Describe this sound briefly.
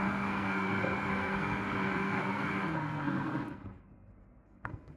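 Electric countertop blender running steadily at full speed, puréeing bananas, with a steady hum and a high whine.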